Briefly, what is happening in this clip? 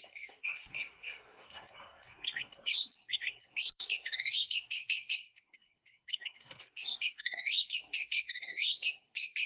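Long-tailed shrike (cendet) singing a fast, near-continuous run of chattering notes mixed with harsher squawk-like calls, pausing only briefly now and then.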